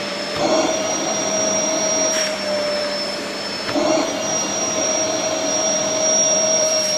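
INGCO 2000 W multi-cyclone canister vacuum cleaner running at full speed with its floor nozzle on a surface: a steady motor whine over the rush of sucked air. The whine steps up slightly in pitch about half a second in and again about three and a half seconds in.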